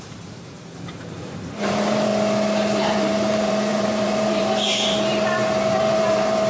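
Front-loading laundry machine running with a steady, even hum that starts suddenly about one and a half seconds in. A brief hiss comes about four and a half seconds in.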